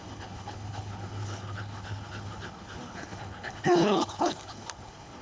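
Small dog panting softly as it chews on something in the grass. About four seconds in there are two short, loud pitched sounds, followed by a single sharp click.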